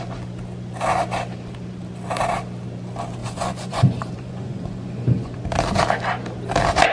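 Chef's knife slicing through a shallot on a cutting board: short runs of crisp cuts and scrapes of the blade on the board, with one sharp knock of the knife against the board about seven seconds in. A steady low hum runs underneath.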